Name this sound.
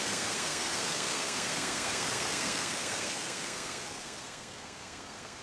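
waterfall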